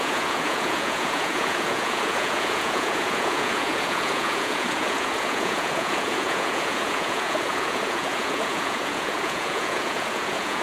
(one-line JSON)
{"title": "Sveio, Norwegen - Norway, Holsvik, small stream", "date": "2012-07-20 17:00:00", "description": "On a steep hill in a forest. The sound of a vivid small stream with fresh cold water.\ninternational sound scapes - topographic field recordings and social ambiences", "latitude": "59.70", "longitude": "5.54", "altitude": "24", "timezone": "Europe/Oslo"}